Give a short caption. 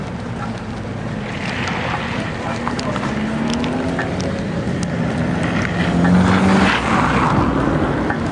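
Cars driving past on a snow-covered street.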